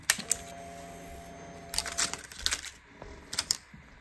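Ignition key jingling and clicking as it is turned on a Honda CB125R, followed by a steady electric hum for about two seconds, typical of the fuel pump priming at key-on. A few more light key clicks and rattles come near the end.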